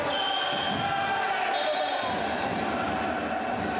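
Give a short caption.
Basketball play in a large gym hall: a ball bouncing on the wooden court and sneakers squeaking, with players calling out and the hall echoing.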